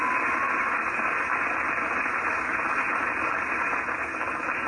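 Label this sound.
static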